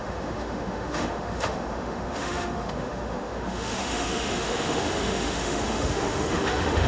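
Truck-mounted borewell drilling rig running steadily with a deep machine drone. Two sharp clicks come about a second in, and a hiss grows louder from about halfway through.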